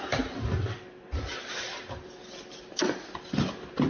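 Cardboard boxes being handled: a product box slid out of a cardboard shipping carton with scraping and rustling, then three sharp knocks about half a second apart near the end as the box is knocked against the carton or table.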